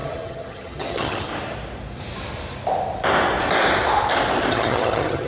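Table tennis ball clicking off paddle and table: a run of sharp, quick clicks starting about three seconds in as a serve is struck and the ball bounces across the table, after a few duller knocks earlier.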